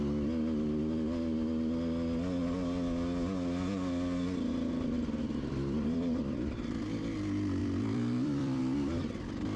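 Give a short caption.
Dirt bike engine running under way on a rough trail.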